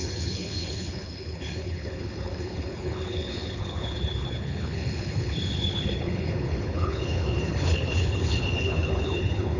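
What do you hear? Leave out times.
Norfolk Southern freight cars rolling across a steel bridge overhead: a steady, deep rumble, with short high-pitched wheel squeals at several pitches coming and going.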